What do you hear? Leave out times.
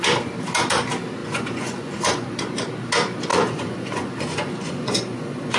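Flathead screwdriver loosening the spring-loaded captive screws of a CPU heatsink, with irregular sharp clicks as the screws pop free of their threads.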